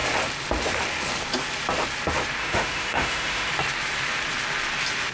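Food sizzling in a pan, with a few knocks and scrapes of a utensil stirring it; the loudest knock comes about three seconds in, and the sizzle drops away about five seconds in.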